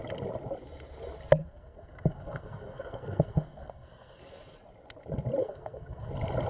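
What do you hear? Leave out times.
Scuba regulator breathing heard underwater through an action camera's waterproof housing.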